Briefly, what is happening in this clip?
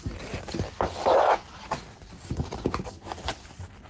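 Pages of a magazine being leafed through: paper rustling and crinkling in irregular bursts.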